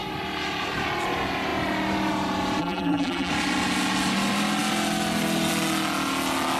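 Radial ('star') engine of a large RC aerobatic model plane running under power in flight. It grows louder as the plane comes past, and its pitch drops a little near the end.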